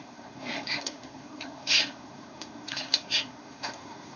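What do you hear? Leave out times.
K'NEX plastic rods and connectors being handled and snapped together by hand: scattered small clicks and brief plastic rustles.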